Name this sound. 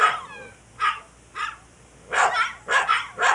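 puppy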